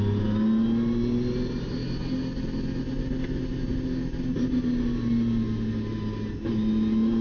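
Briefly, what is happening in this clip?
Nissan R32 Skyline's RB26 twin-turbo straight-six under hard acceleration, heard from inside the race car's cabin. The revs climb and ease as it drives.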